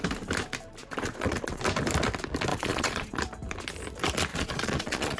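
Plastic dry-cat-food bag crinkling and crackling as it is torn open across the top, a dense run of quick, irregular crackles.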